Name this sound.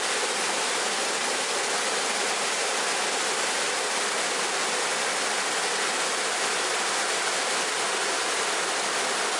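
waterfall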